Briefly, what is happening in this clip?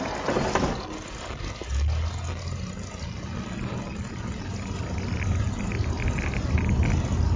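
Road and engine noise heard from inside a moving car: a steady low rumble with several louder surges.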